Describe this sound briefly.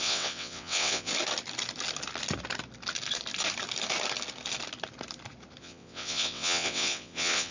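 Trading card pack wrappers being torn open and crinkled in quick, irregular bursts, pack after pack.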